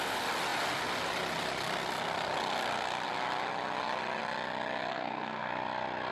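Two nitro-fuelled Super Twin drag motorcycles running flat out down the strip, a loud, steady engine noise that grows duller toward the end as they move away.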